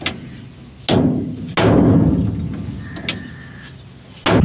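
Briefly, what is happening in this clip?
Hammer blows on a chisel held against the loose pinion nut of a Hino truck's rear differential, knocking the nut tight as a makeshift fix. There are four sharp ringing strikes and a few lighter taps.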